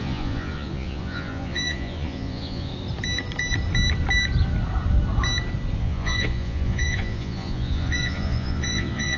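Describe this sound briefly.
Mighty Mule wireless gate keypad giving a short high beep at each key press as a code is keyed in, about twenty beeps in all, some alone and some in quick runs. This is the programming sequence for adding a new entry code with the 02 function.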